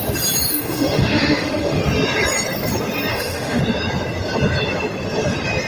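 Union Pacific intermodal freight train's container and trailer cars rolling past at speed: steady noise of steel wheels on the rails.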